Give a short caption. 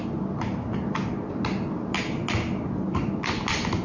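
Sharp plastic clicks and creaks, a dozen or so at irregular intervals, as a filter cartridge is pushed onto and twisted into the bayonet mount of a 3M 6200 half-face respirator.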